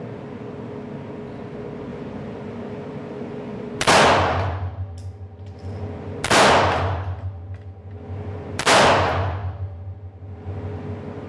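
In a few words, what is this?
pistol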